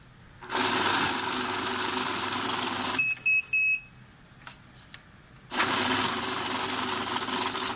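Secure LD-26M bill counter running, its motor whirring as banknotes riffle through for about two and a half seconds, then stopping with three quick beeps. A couple of seconds later it runs again for about two more seconds.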